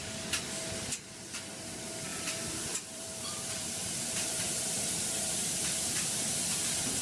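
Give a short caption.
Loud steady hiss of pressurised gas, with a steady tone and a few sharp clicks, in an LPG cylinder plant.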